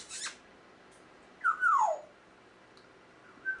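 African grey parrot calling: a short breathy burst at the start, then a loud whistled call that slides down in pitch about halfway through, and a brief falling whistle near the end.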